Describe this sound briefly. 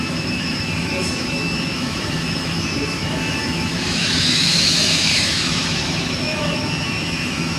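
Steady machinery drone of a woodshop, a low hum with several steady tones over it.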